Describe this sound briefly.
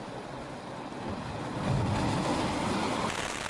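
Sea waves breaking and washing over rocks and boulders.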